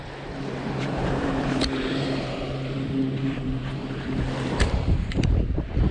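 A steady low engine drone that stops about four and a half seconds in, over wind buffeting the microphone, with a couple of sharp knocks from the phone being handled.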